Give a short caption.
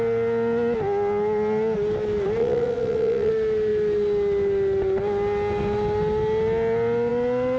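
Yamaha R6's inline-four running at high revs through a LeoVince full exhaust system, ridden hard. Its pitch rises and falls gently, with a few brief dips along the way.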